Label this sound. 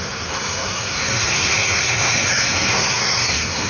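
traffic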